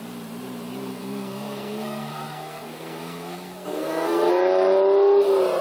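Car engine, first a lower steady note, then revving up as a car accelerates past, rising in pitch and getting louder from about three and a half seconds in, then cutting off suddenly.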